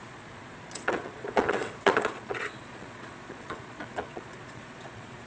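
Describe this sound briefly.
Handling noise on a split air-conditioner's indoor unit.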